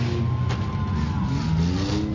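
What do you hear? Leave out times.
Several demolition derby cars' engines revving up and down over and over, overlapping, above a steady low engine drone. Repeated sharp crashes of the cars ramming each other are heard throughout.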